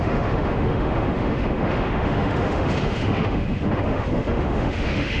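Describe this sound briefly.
Onboard sound of a go-kart at speed on a concrete indoor track: dense rushing noise from the motor, tyres and wind buffeting the microphone.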